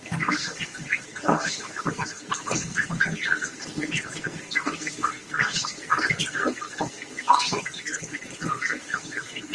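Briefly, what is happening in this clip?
Water trickling and splashing in a small enclosure water basin, with a steady run of irregular drips and small splashes.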